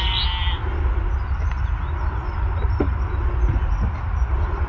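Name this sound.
bird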